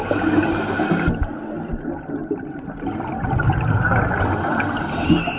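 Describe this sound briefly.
Scuba diver's breathing heard underwater through the regulator: a long bubbling rush of exhaled air.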